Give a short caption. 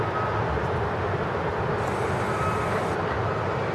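Steady distant road-traffic noise, with a faint high whine that comes and goes in short dashes.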